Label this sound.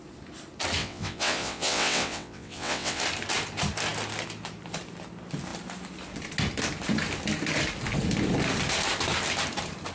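newspaper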